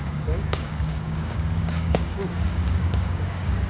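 Boxing gloves striking leather focus mitts: three sharp slaps, about a second in, about two seconds in and near the end, over a steady low rumble.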